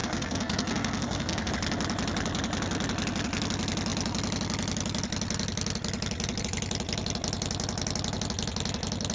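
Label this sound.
motorcycle engine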